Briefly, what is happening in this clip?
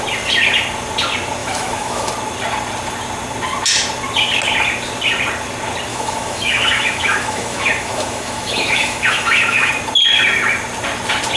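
Kitten scuffling with a plush toy on a laminate floor: irregular scratchy scrabbling of claws and fabric, with a few sharp clicks of claws or the toy striking the hard floor.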